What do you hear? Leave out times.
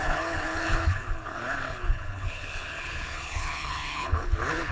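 Dirt bike engine revving up and falling back again and again as it rides a rough trail, with frequent low knocks from the bumpy ride.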